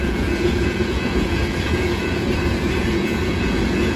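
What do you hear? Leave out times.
Loaded freight cars of a rock train rolling steadily past, their steel wheels running on the rails in a continuous, even rumble.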